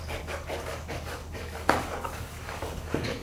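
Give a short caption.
Scissors snipping through a sheet of paper in a long run of short cuts, with the paper rustling as it is turned to follow the outline of a stencil. A steady low hum runs underneath.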